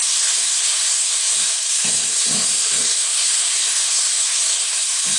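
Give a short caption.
Yellow egg noodles frying in a hot nonstick wok, a steady sizzle, while they are tossed with two spatulas.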